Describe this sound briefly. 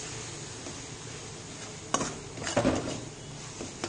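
Spice paste frying in oil in a steel kadhai, with a steady sizzle.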